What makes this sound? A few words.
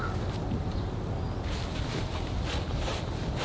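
bird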